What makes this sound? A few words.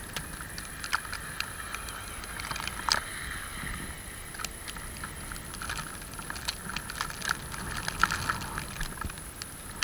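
snow crunching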